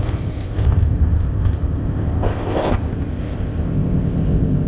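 Wind buffeting the microphone as an uneven low rumble, with one sharp tap or click about three seconds in.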